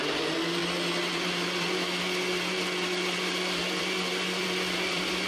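NutriBullet personal blender running, its cup pressed down to blend a smoothie: a loud, steady motor whine over the churning of the liquid, starting abruptly.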